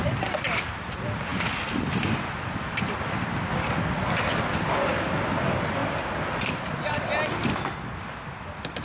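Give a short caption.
Skatepark sound: scooter wheels rolling on tarmac and ramps with frequent sharp clacks and knocks, under children's voices and calls.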